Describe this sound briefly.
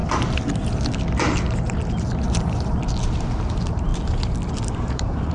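Cats licking and smacking at a lickable paste treat from a squeeze tube, a run of small wet clicks over a steady low rumble.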